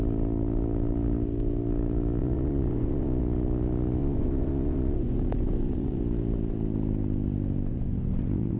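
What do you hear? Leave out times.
Yamaha R15M's 155 cc single-cylinder engine running through an aftermarket SC Project exhaust while riding, its note rising and falling slowly with the revs.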